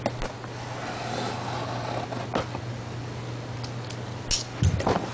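Handling a shrink-wrapped cardboard box: a few sharp clicks and taps, then a couple of knocks about four seconds in as the box is lowered and set down, over a low steady hum.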